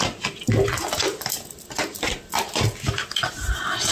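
Oracle cards being handled on a table: light, irregular clicks and taps of cards and fingers.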